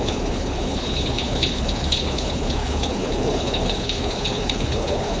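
Hot glue gun being worked down inside a glass bowl, giving faint, irregular clicking and ticking in small clusters over a steady low hum.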